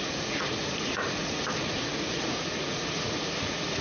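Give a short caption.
Diced onion and carrot frying gently in oil in a saucepan: a steady, soft sizzle.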